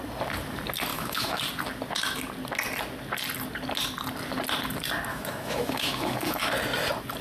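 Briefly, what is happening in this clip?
Crunching and chewing of crisp bhelpuri with broken fuchka shells: many sharp crackling bites one after another, with occasional light clinks of a spoon on the plate.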